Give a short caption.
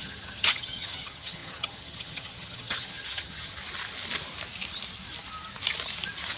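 Steady high-pitched drone of insects, with scattered short high chirps and a few light clicks and rustles of dry leaves.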